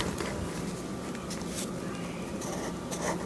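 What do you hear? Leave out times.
Graphite pencil scratching on sketchbook paper in many quick, short strokes while drawing and shading, faint, over a low steady hum.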